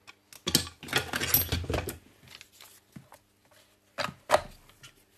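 Freshly repaired 5 kVA site transformer, energized, giving a faint steady mains hum. Over it, a yellow 110 V plastic plug clatters and knocks against the outlet socket as it is handled: a run of knocks about half a second in and two sharp knocks near the end.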